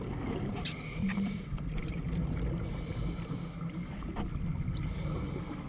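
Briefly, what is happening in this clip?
Scuba diving underwater, heard through a camera housing.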